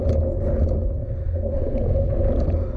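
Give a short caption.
Wind buffeting the microphone of a handlebar-mounted camera on a hardtail mountain bike rolling down a rocky dirt trail. It makes a loud, steady low rumble, with frequent sharp clicks and rattles from the tyres and bike going over gravel and stones.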